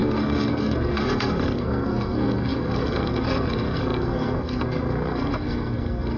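Two Beyblade spinning tops circling in a clear plastic stadium: a steady whirring hum that is strongest at the start and eases within about a second, with a few sharp clicks, the loudest about a second in.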